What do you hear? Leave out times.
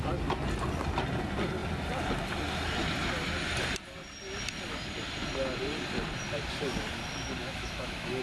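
Railway passenger coaches rolling past close by, a steady low rumble of wheels on rail.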